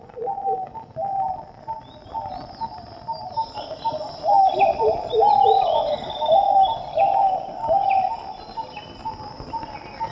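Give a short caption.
Birds calling faintly.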